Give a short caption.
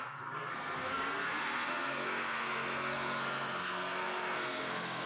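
Car doing a burnout: the engine is held at high revs while the spinning tires squeal.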